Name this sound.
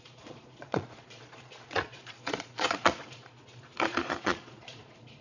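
cardboard box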